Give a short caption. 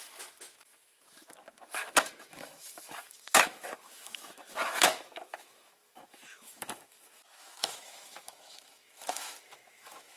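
Hard plastic action figures knocking and clacking against each other and a plastic toy playset, with rustling and scraping from a gloved hand handling them. There are sharp taps at irregular intervals and a few longer stretches of rubbing noise.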